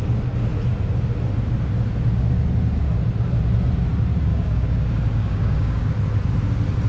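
Harley-Davidson motorcycle's V-twin engine running steadily, a loud low sound without a break.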